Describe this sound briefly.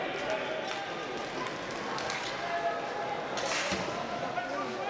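Arena crowd chatter and players' calls echoing in a large hall, with scattered sharp clacks of sticks and puck on the inline hockey court.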